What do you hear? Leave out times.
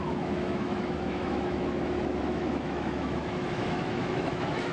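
Amusement-park ride ambience.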